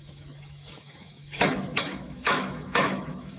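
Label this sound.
hammer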